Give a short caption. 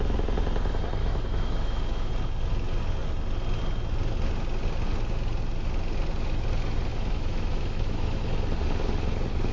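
Bell 412 helicopter in flight: a loud, steady drone from its twin turbine engines and rotor, with a faint high whine on top.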